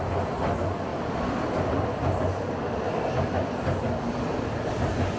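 An N700A Shinkansen train rolling slowly alongside the platform: a steady rumble of wheels on rail with a regular low beat.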